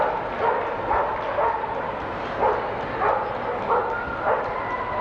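A dog barking over and over in short, quick barks, about two a second with a brief pause midway, over the steady murmur of a crowded hall.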